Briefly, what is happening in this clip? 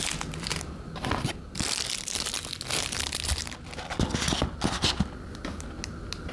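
Plastic sachets and the paper lid of Omachi instant-noodle cups crinkling and tearing in irregular bursts as they are peeled and ripped open.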